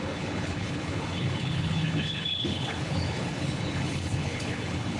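Steady low din of a roadside food stall, traffic-like, with a single short knock about two and a half seconds in and faint high-pitched tones just before it.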